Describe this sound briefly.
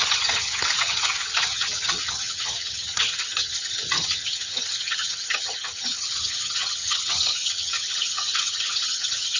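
Food frying in an oiled pan, sizzling steadily, with scattered light clicks of stirring.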